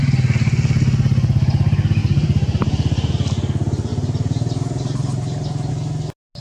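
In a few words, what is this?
engine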